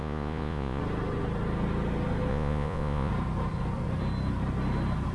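Tuk-tuk (auto rickshaw) engine running steadily while driving, heard from inside the open cabin as a low hum.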